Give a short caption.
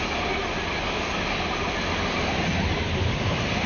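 A freight train approaches with a hum that grows louder.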